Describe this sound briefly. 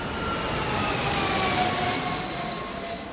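Cessna Citation CJ4 twin-turbofan business jet making a low flyby.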